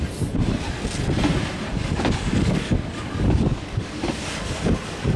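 A freight train of grain hopper wagons rolls past close by. Its steel wheels rumble over the rails with occasional clacks, and wind buffets the microphone.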